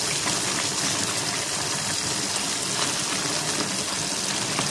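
Chicken adobo simmering in its sauce in an aluminium pan: a steady, watery bubbling hiss, while the chicken pieces are turned over with a wooden spatula.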